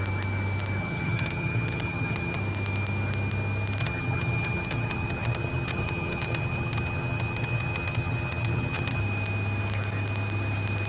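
Steady drone of a 1963 Cessna 172E's Continental O-300-D six-cylinder engine and propeller, heard inside the cabin on final approach. A constant high whine and many faint clicks run over it.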